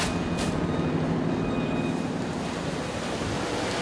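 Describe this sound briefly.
Steady loud machinery noise inside a sugar refinery.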